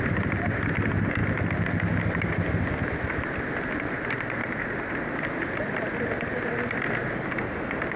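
A Honda CS1 motorcycle engine running at low speed and dying away about two and a half seconds in, under a steady hiss of rain with scattered drops pattering close by.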